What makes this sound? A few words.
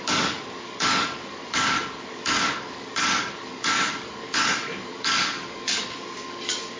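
hammer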